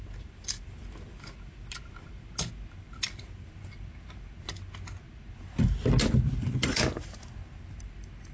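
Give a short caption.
Handling and screwdriving sounds from a new electrical receptacle being pressed into a wall box and screwed down: scattered clicks and several sharper knocks.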